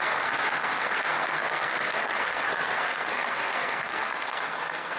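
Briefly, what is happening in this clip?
Concert-hall audience applauding steadily.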